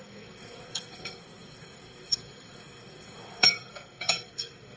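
Cutlery clinking against a plate while eating: a few light clicks, then two sharper clinks that ring briefly, about three and a half and four seconds in.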